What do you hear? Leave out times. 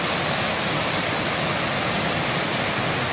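Fast mountain creek rushing over rocks and a small cascade: a steady, even roar of whitewater.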